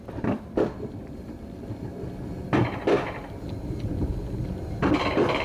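Alpine coaster sled being hauled uphill along its metal rail track: a steady low rumble with a few sharp metallic clanks from the lift mechanism, in pairs about two seconds apart.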